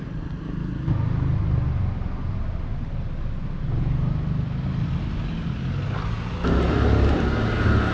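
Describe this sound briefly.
Outdoor city street ambience.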